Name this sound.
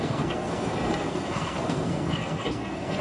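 steam whistle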